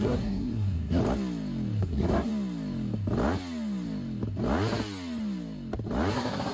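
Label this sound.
motorcycle engine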